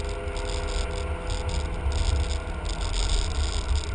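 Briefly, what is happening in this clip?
Cabin sound of a BMW E39 5 Series sedan on the move: a steady low engine and road rumble.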